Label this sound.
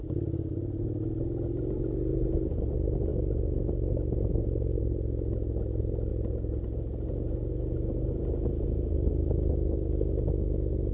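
motorcycle engine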